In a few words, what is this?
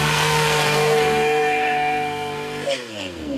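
brush cutter engine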